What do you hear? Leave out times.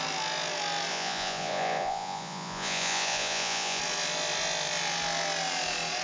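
A Russel belt knife's blade held against the spinning wheel of an electric sharpener.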